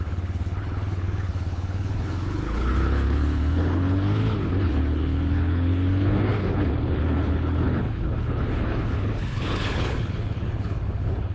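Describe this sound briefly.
TVS Raider 125's single-cylinder engine under way, its pitch rising and falling as the bike accelerates and eases off through the gears.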